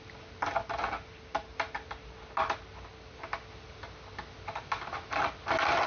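Scattered light clicks and knocks from a 52cc chainsaw being handled, with a louder rustling scrape near the end.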